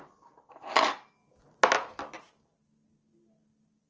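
Metal kitchen fork being handled on a tabletop: two short scraping rustles, then a sharp clink a little under two seconds in, followed by two lighter taps.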